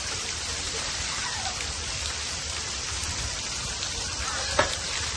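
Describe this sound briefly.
Water spraying from the overhead shower heads of a water-play sculpture and splattering on wet pavement, a steady rain-like hiss.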